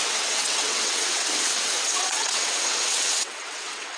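Hands smearing wet ground rice-and-spice paste over colocasia (taro) leaves: a soft, steady squishing and rustling with a few light clicks, dropping quieter about three seconds in.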